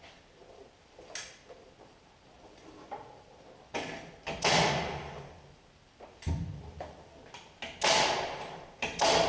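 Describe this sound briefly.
Framing nail gun firing nails into wall studs.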